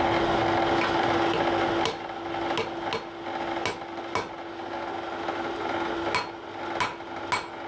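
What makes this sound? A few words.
hammer and anvil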